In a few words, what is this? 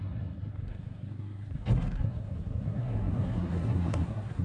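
outboard motor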